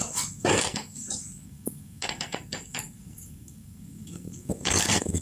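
A few sharp light clicks and taps, a quick cluster of them midway, followed by denser rustling near the end, typical of a phone being handled while it is carried through rooms.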